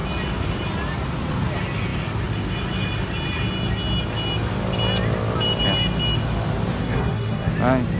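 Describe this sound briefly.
Outdoor street noise: a steady low rumble of motorbike and road traffic on a wet street, with people talking in the background.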